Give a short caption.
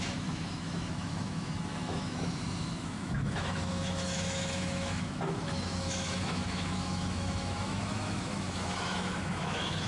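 House demolition by an excavator: a steady low engine hum with a few crashes and cracks of wood debris.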